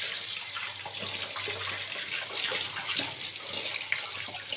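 Kitchen tap running into a steel sink, the stream splashing over stainless-steel vessels as a cup is rinsed under it. Light clinks of the steel utensils sound through the running water.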